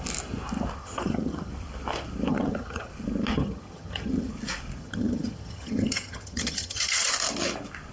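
Bengal cat purring, a soft pulse repeating with each breath, with a few light clicks. Late on, a loud rasping rustle of fabric as the pet grooming glove is pulled onto a hand.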